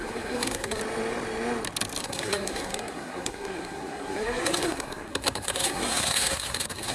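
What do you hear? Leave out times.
Onboard sound of an Arrma Mojave 6S RC truck's brushless electric motor whining, its pitch rising and falling again and again with the throttle. Frequent knocks and scrapes come from the chassis bouncing over rough dirt and grass.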